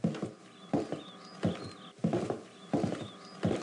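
Footsteps on a wooden floor, walking at an even pace: a firmer step about every two-thirds of a second, each with a lighter tap right after it.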